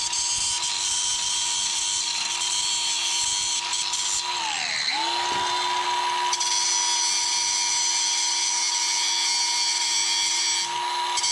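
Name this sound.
angle grinder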